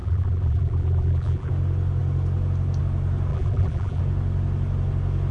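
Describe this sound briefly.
Single-engine light aircraft's engine and propeller heard from inside the cabin, running steadily at low taxi power after landing: a constant low drone.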